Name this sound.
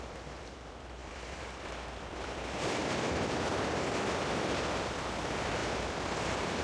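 sea waves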